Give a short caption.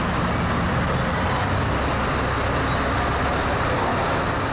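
Scania S650's 16-litre V8 on open straight pipes, rumbling loudly at low speed and echoing under a tunnel roof.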